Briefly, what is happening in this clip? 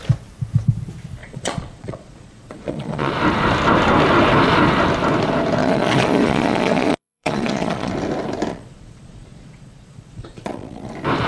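Small electric motor and gearing of an O gauge model locomotive whirring as it runs over the rails, in three stretches.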